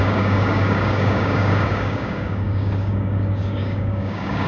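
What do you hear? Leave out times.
Electric oven's fan running.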